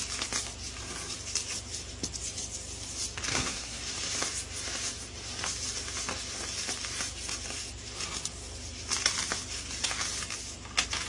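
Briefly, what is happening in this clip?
Hands crushing a hard, super crunchy block of reformed baking soda into powder: irregular dry crunching and crumbling, with a few sharper cracks.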